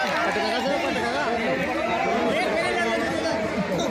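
Several men talking over one another, with crowd chatter in the background.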